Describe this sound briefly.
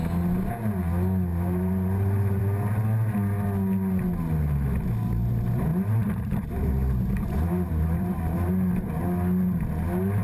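Engine of a small motor craft running at speed across the water, its pitch wavering up and down with a couple of brief dips, over the steady rush of water and spray.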